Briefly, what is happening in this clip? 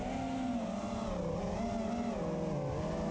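Brushless motors and propellers of a 5-inch FPV racing quadcopter whining steadily in flight, the pitch wavering up and down with the throttle.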